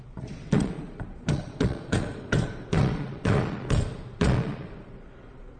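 A hammer strikes the metal housing of a brushless electric-vehicle motor about nine times over three and a half seconds. Each blow is a sharp knock with a short ring, knocking the casing apart during teardown.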